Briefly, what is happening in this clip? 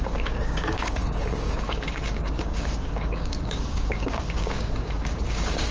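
Close-miked chewing of a soft chocolate sundae pie, with many small irregular mouth clicks over a steady low hum.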